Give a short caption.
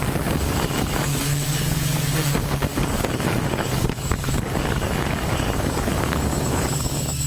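Quadcopter's electric motors and propellers buzzing in flight, heard close from its onboard camera, the higher tones shifting in pitch several times as the motor speed changes.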